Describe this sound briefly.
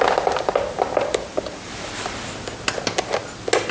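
Rubber airbox boots being pushed and twisted onto the carburetor mouths of a Honda CB750.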